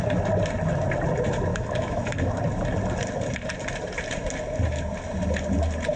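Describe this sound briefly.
Underwater sound picked up through a camera's waterproof housing.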